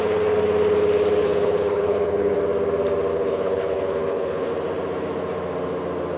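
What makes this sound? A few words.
warning siren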